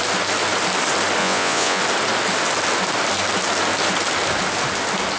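Heavy rain falling steadily on a tiled courtyard and garden plants, an even hiss.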